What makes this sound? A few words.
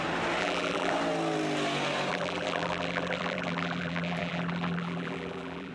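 race car engine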